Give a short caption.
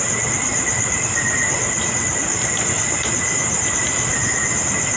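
Steady chorus of night insects, crickets among them.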